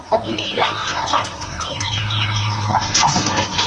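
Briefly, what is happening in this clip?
Chickens clucking and calling in many short, quick calls, mixed with high falling peeps from young chicks.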